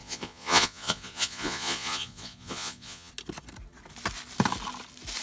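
A small cardboard blind box being pulled open by hand and a tissue-paper-wrapped figure taken out: irregular tearing, rustling and light tapping of cardboard and paper.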